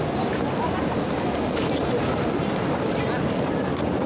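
Steady outdoor background noise: wind on the microphone and a babble of indistinct voices, with a short sharp crack about two seconds in.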